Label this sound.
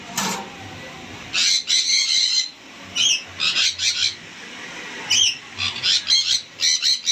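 parrot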